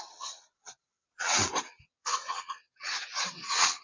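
Clear plastic bag crinkling in several short bursts as a tripod is worked out of it.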